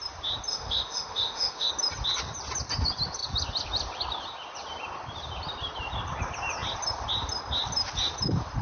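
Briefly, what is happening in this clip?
Small woodland birds singing in repeated high chirping phrases, with a few sharp metallic clicks.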